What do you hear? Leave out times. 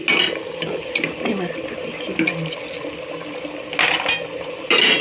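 Steel tin of batter being set down inside a pressure cooker: scattered metal clinks and knocks.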